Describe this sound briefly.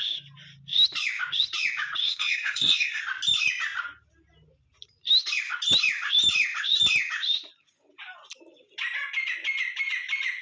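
Grey francolins calling: two bouts of loud, repeated phrases of falling notes.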